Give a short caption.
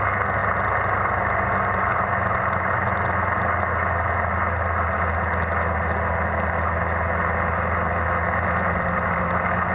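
Onboard sound of a 2001 Yamaha R1's inline-four engine at speed, with heavy wind rush over the camera.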